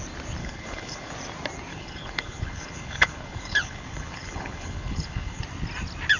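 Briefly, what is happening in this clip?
Outdoor ambience: a steady low rumble and a thin high steady tone.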